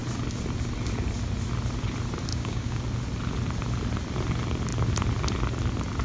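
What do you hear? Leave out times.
Young kitten purring steadily while being stroked, with faint scattered ticks over the purr.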